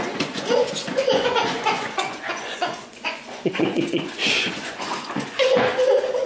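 A toddler giggling and squealing while small dogs play around her on a tile floor, with scattered clicks and knocks throughout and a cluster of louder knocks about halfway through.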